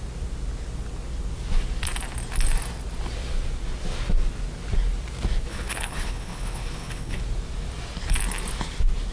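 Short metallic jingles with clicks, about four times, over a low rumble of handling.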